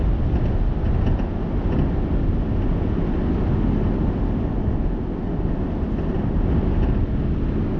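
Steady low rumbling noise with a faint hum under it, unchanging throughout.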